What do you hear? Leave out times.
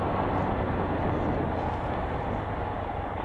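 Rusi Mojo 110 motorcycle's small 110 cc engine running on the road amid steady rushing noise.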